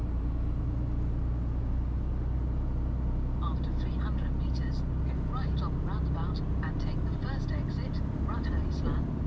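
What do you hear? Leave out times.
Mercedes Actros truck's diesel engine and road noise heard inside the cab, running steadily at driving speed.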